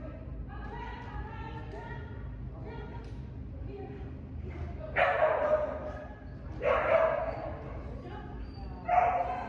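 A dog barking: four loud, sharp barks in the second half, the last two close together.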